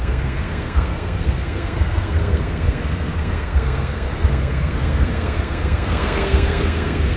Gongyuan Rd., Hualien City - Community center
in the Community activity center for the elderlyAfternoon at the community center of the square, Sony PCM D50 + Soundman OKM II
5 November 2013, 14:36